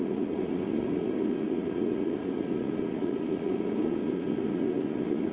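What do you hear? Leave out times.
Hydraulic forging press running with a steady machine hum and roar while a red-hot steel bar is squeezed between its dies, with a few light metallic clinks of the steel and tooling.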